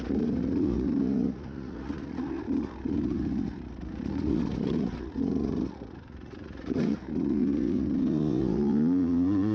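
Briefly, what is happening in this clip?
Dirt bike engine revving under riding load, its pitch rising and falling again and again as the throttle opens and closes.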